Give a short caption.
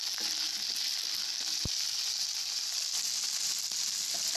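Green chillies, onion, ginger and garlic sizzling as they fry in hot oil in a stainless steel wok, a steady hiss with a few sharp clicks.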